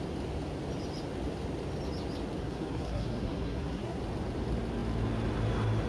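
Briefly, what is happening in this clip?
Steady low background noise.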